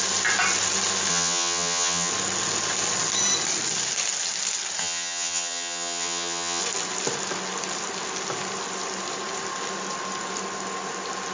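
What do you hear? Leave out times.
Chicken pieces and chopped peppers and onion sizzling in oil in a nonstick frying pan while being stirred with a wooden spoon.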